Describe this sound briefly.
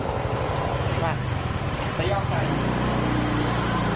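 Motor vehicle engines running in slow, congested street traffic, heard from a small motorbike.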